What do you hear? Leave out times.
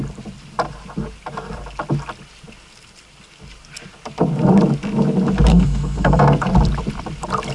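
Water splashing and knocking against a fishing kayak in irregular bursts with short quieter gaps, as a hooked blue catfish is fought at the side of the boat.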